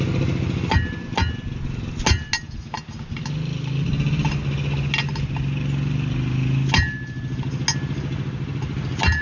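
Sharp metal clinks, about eight at irregular intervals, as a steel tool is worked against the propeller hub to bend the tab washer's tabs over the prop nut. A steady low motor drone runs underneath and fades near the end.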